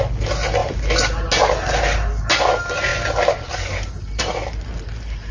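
A thin clear plastic bag crinkling and rustling in irregular crackles as hands pull grilled chicken out of it and out of a plastic bowl, over a steady low hum.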